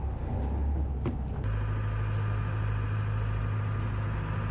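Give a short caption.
Small fishing boat's engine running under way.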